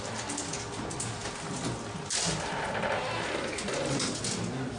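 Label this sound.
knock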